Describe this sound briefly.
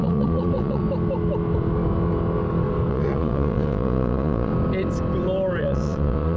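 Lexus LFA's 4.8-litre V10 heard from inside the cabin, pulling through the gears. Its pitch climbs under throttle and drops back sharply at a few upshifts, with steadier cruising between.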